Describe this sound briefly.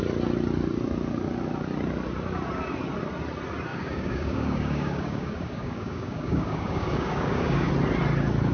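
A vehicle engine running steadily.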